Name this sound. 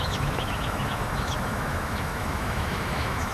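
birds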